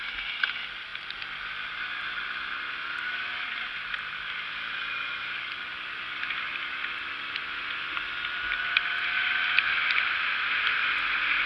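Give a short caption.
Hercules MX1 moped riding on a wet road: a steady hiss of wind and tyres on wet tarmac dominates, with the two-stroke engine faint beneath it.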